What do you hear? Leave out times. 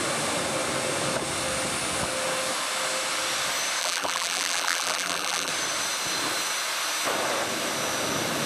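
Jet dragsters' turbine engines running on the starting line with afterburners lit and throwing flames.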